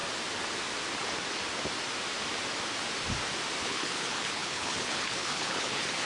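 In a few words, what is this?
waterfall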